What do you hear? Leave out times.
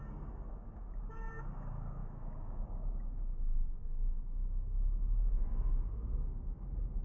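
Driving noise inside the cabin of a Renault Kwid RXT 0.8.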